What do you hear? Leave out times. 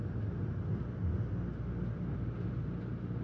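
MBTA Green Line light-rail train running through a subway tunnel, heard from inside the car: a steady rumble of wheels on rail with a low motor hum.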